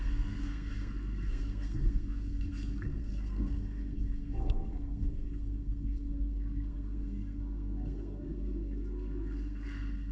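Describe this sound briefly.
Muffled pool water heard through a camera held underwater: a deep steady rumble and slosh from a dog paddling nearby, over a steady hum, with a few brief swishes.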